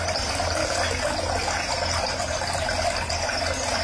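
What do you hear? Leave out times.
Small cement tiered tabletop fountain running: several thin streams falling from spouts into stone bowls and a pebble basin, trickling and splashing steadily.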